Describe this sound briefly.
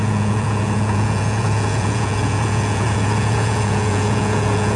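Caterpillar D6R XL bulldozer's diesel engine working hard as the dozer pushes soil, holding a steady note.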